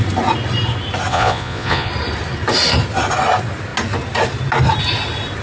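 Black spatula scraping and stirring shredded chicken and chopped capsicum around a nonstick wok, in irregular strokes with a louder scrape about two and a half seconds in and a sharp knock against the pan about four and a half seconds in.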